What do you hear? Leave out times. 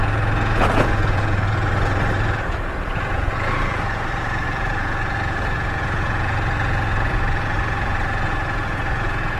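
Motorcycle engine running as the bike is ridden along an unpaved road. The engine note shifts a few times, and there are a few short sharp knocks from the rough surface.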